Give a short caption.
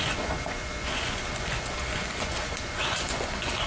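Carving knife with a modified Mora blade taking short slicing cuts in clean basswood: a string of irregular crisp snicks and scrapes.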